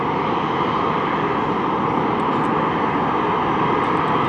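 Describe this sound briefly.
Boeing 737 jet airliner's CFM56 turbofan engines running at low taxi power as the plane taxis past, a steady jet hum.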